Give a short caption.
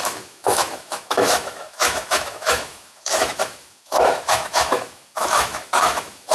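Chef's knife finely chopping onion on a plastic cutting board.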